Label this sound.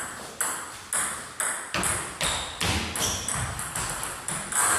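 table tennis ball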